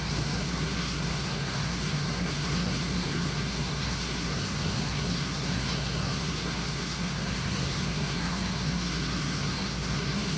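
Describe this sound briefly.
Wood-Mizer LT15 GO portable band sawmill running, its band blade cutting lengthwise through a large log.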